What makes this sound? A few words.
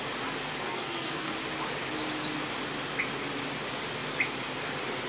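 bee-eater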